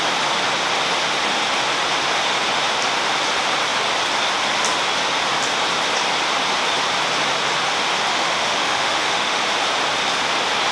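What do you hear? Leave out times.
A steady, even hiss like falling rain, holding one level throughout.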